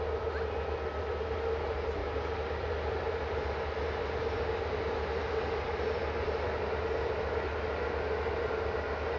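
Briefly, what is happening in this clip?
Steady drone of electric locomotives at a station: a constant whine over a low hum that holds level throughout, with no wheel clatter.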